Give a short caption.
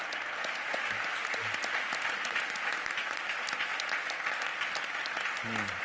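A large audience applauding in a hall.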